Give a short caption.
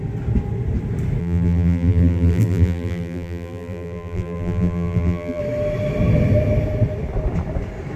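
Passenger train moving slowly through a station.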